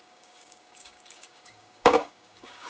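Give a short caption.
Cooking in a ceramic casserole pot.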